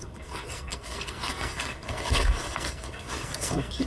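Light rustling and small clicks of items being handled and put away in a handbag, with one dull thump about two seconds in.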